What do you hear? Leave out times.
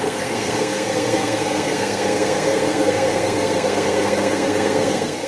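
Beko WM6120W washing machine spinning its drum.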